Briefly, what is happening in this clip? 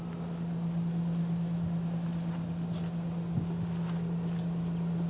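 A running engine drones steadily at one unchanging pitch, with wind rumbling on the microphone and a few faint clicks.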